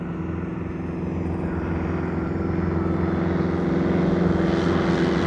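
Piper Super Cub light aircraft on its takeoff run and lift-off, its propeller engine running steadily and growing gradually louder as it comes closer.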